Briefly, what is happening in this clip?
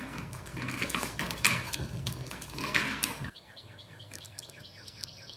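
Dogs eating from food bowls on a stone countertop: irregular clinking and scraping of the bowls with chewing and lapping.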